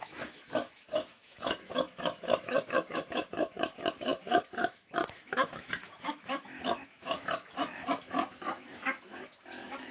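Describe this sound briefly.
Domestic pig grunting.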